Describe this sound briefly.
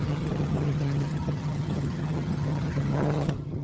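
Large off-road truck engine running steadily with a low hum, with wind noise on the microphone.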